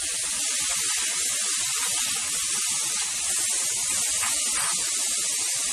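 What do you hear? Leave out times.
Beef cubes with ginger and scallion sizzling loudly in a hot wok as a metal spatula stirs and scrapes them.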